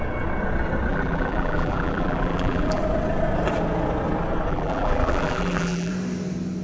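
Street traffic noise with a heavy vehicle's engine swelling up several times as it passes. About six seconds in it drops away to quiet indoor room tone with a low steady hum.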